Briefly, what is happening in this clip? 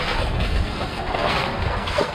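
Wind buffeting the microphone over small waves lapping and washing onto the sand, in irregular swells.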